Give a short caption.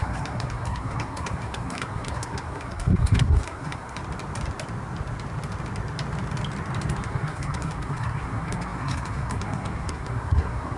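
A thin wooden stick stirring buffer powder into water in a plastic cup, giving faint, quick clicks as it taps the cup wall.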